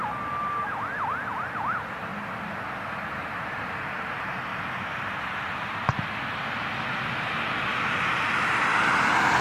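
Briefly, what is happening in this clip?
Boeing 747 jet engines.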